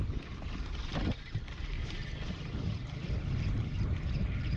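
Wind buffeting the microphone on an open boat at sea: a steady low rumble, with a couple of brief knocks in the first second or so.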